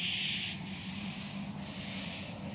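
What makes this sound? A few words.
steam locomotive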